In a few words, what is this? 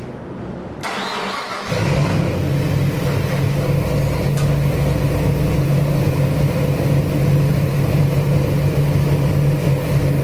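V8 engine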